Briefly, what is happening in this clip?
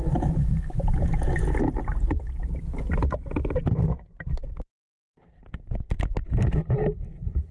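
Loud, muffled rumbling of water moving against the camera, with scraping and knocking as it is handled.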